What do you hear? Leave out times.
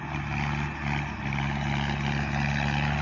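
Diesel tractor engines working hard under heavy load, pulling a loaded sugarcane trolley through a soft field.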